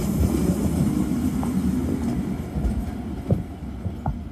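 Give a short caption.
Tait electric suburban train passing close by, its wheels rumbling and clicking over the rails.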